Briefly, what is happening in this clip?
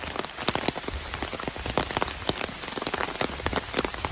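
Heavy rain falling on an umbrella, a dense steady hiss packed with separate drop hits close by.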